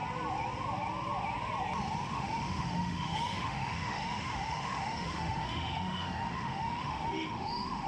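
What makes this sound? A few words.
ambulance siren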